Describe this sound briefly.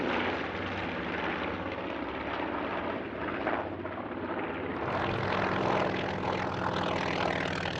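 Propeller warbirds' radial piston engines running on low flying passes, a steady loud drone.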